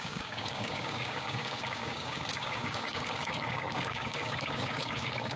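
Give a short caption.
Watery vegetable curry bubbling at a boil in an iron kadai over a wood fire, a steady seething with many small pops and crackles.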